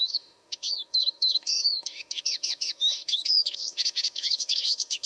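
Small birds chirping: a dense run of short, quick high calls, with a faint steady hum beneath.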